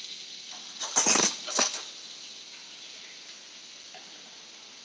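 Steak frying in a stainless steel pan, a faint steady sizzle that slowly fades. About a second in come two short clattering knocks close together, the loudest sounds here.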